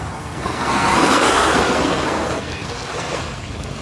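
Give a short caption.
Small Gulf of Mexico waves washing and lapping at the water's edge, with irregular splashes of steps wading through shallow water.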